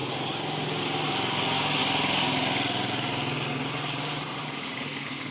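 A motor vehicle's engine passing by, growing louder to a peak about two to three seconds in and then fading away.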